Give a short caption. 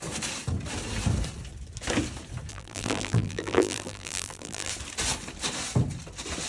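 A broom scraping and sweeping along the wooden shelves of a pigeon loft, knocking off built-up dried droppings and debris.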